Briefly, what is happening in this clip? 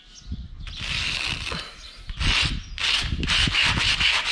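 A reddish rock scraped across rough concrete to draw a line.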